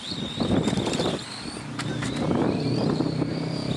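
Radio-controlled F1 race cars driving past close by. Their small motors whine high, with louder rushing passes about half a second in and again about two seconds in.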